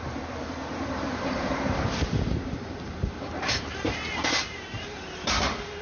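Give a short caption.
Ambulance stretcher being wheeled up and loaded into the back of an ambulance: a series of sharp clunks and clicks from the cot's frame and latches.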